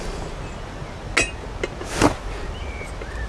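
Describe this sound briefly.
A metal kettle and small camp stove being handled.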